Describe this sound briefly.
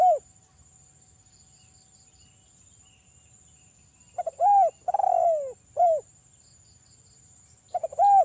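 Spotted dove cooing.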